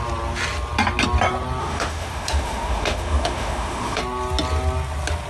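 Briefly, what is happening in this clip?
A metal spoon stirring and scraping food in a wok.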